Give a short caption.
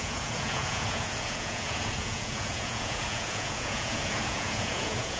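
Rain falling steadily, an even hiss without break, with drops splashing on a hard paved courtyard floor.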